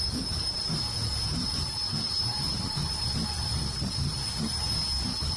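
Automatic ear-loop face mask making machine running: a steady high-pitched whine over a low rhythmic beat of about two strokes a second from the machine's working cycle.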